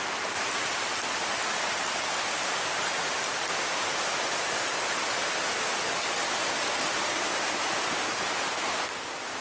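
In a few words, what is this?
water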